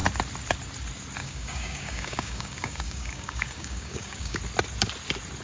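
Rain falling: irregular sharp taps of drops on an open umbrella over a steady hiss of rain, with two louder taps near the end.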